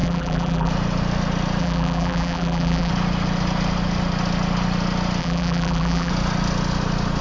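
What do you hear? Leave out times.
1950 Allis-Chalmers HD5 crawler tractor's 2.3-litre two-cylinder two-stroke Detroit Diesel 2-71 engine idling steadily, close up.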